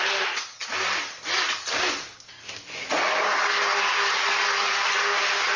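Handheld stick blender switched on about halfway through, running steadily with a constant hum as it pulps shredded paper soaked in hot water for paper clay. A few short bursts of sound come before it starts.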